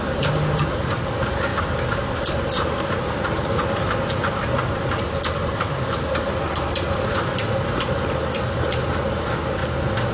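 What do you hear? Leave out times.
Kitten suckling milk from a nursing bottle: a faint, quick run of small wet clicks and smacks over a steady low room hum.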